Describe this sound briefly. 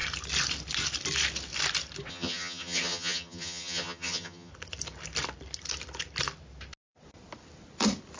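Hands squeezing an inflated yellow slime.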